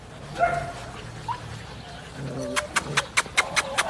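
German shepherd puppies giving short yips and whimpers. About three-quarters of the way in, a quick run of sharp clicks starts, about five a second.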